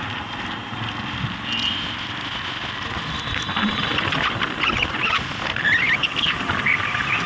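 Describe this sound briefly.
Road and traffic noise heard from a moving motorcycle: a steady rush of wind and passing vehicles, broken by a few short sharp sounds and brief high tones.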